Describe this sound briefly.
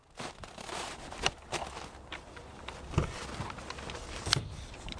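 Footsteps crunching on packed snow, with scattered sharp clicks.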